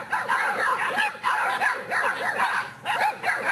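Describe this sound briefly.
A litter of seven-week-old English Mastiff puppies barking and yipping together, a rapid, high-pitched chorus of overlapping puppy barks.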